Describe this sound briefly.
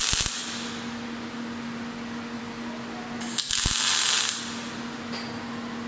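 MIG (gas metal arc) welding on a Power MIG 500 welding machine.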